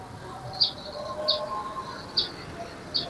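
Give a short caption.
A small bird chirping repeatedly.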